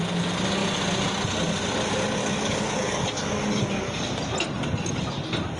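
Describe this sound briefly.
Massey Ferguson 385 tractor's diesel engine idling steadily.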